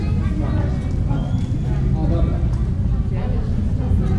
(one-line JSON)
{"title": "Reszel, Poland, in the castle yard", "date": "2014-08-12 12:20:00", "description": "ambience of castle yard disturbed by plane", "latitude": "54.05", "longitude": "21.15", "altitude": "118", "timezone": "Europe/Warsaw"}